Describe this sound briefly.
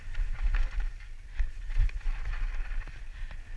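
Wind buffeting a helmet-mounted camera microphone while a mountain bike rides fast down a dirt forest trail, with tyre and trail rumble that surges and eases. A steady high whir comes and goes over it.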